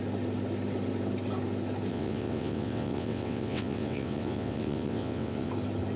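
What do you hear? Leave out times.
Aquarium pump running: a steady low hum under continuous bubbling and trickling water, with a few faint clicks.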